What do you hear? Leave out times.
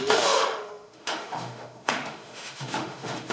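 Metal spatula scraping soot off the steel oven plate of an Ecofogão wood-burning stove, in many irregular strokes with short pauses.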